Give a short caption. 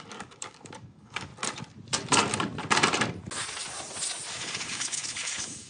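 Wooden lattice slats knocking and clattering against each other and the workbench as the interlocked pieces are pulled apart, with quick runs of sharp clicks.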